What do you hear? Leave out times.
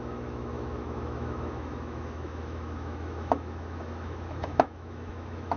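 Steady low background hum with a few held tones. Three small sharp clicks.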